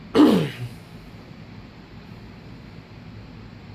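A man clears his throat once, a short harsh burst falling in pitch, about half a second in, followed by a faint steady background hum.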